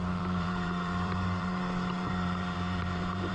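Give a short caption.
Motorboat engine running at a steady pitch, a constant drone over the wash of water along the hull.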